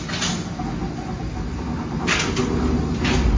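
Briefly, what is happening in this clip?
Factory machinery running with a steady low hum, broken by a few short, sharp noises.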